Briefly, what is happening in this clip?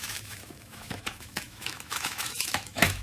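Clear plastic wrapping crinkling and rustling in irregular bursts as it is pulled and handled out of a trading-card box.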